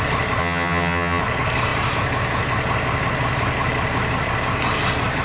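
Steady low hum of an idling vehicle engine, even and unchanging.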